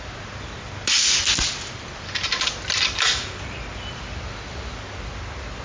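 Uragan 2 PCP air rifle, fitted with an upgrade kit, firing a single .22 Zan slug at about 1,025 fps: one sharp shot about a second in with a short hissing tail, and a second sharp crack half a second later. A quick run of metallic clicks follows as the biathlon cocking handle is cycled to chamber the next round.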